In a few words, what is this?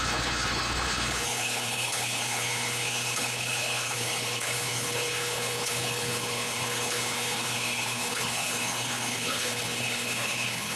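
car lift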